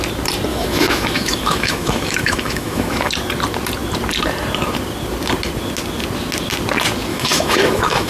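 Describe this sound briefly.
Close-miked mouth sounds of a man biting and chewing a pistachio kulfi ice cream bar: a steady scatter of short wet clicks and smacks.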